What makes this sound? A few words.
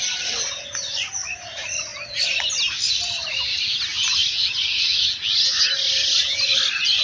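birds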